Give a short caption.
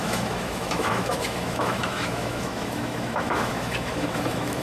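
Silicone spatula scooping chunky chicken pie filling from a stainless steel pan: scattered light knocks and scrapes against the metal.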